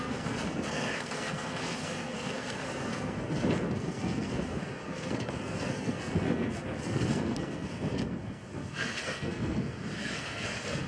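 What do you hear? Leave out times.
Fire hose water stream spraying and splashing onto burning garbage, over the steady drone of a running truck engine.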